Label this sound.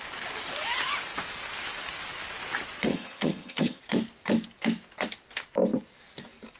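batoning wood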